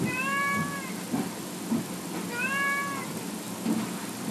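Domestic cat meowing faintly, two drawn-out meows about two seconds apart, with a third starting at the very end.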